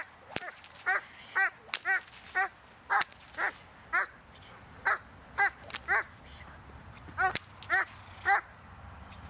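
Doberman Pinscher barking at the protection helper in runs of about two barks a second, with short pauses, stopping near the end. A few sharp cracks fall among the barks.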